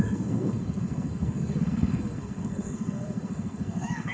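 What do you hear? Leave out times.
Motorcycle engine running steadily while riding, with road and wind noise.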